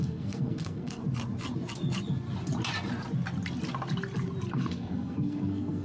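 Water splashing and sloshing in a large aluminium basin as hands wash and rub a whole fish, in quick irregular strokes, the sharpest splash about two and a half seconds in.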